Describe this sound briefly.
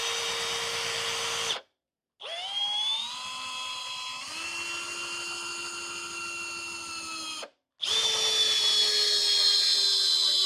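Hercules cordless hammer drill driving a long screw into a wooden post through a socket adapter: the motor whines in three runs, each cut off abruptly.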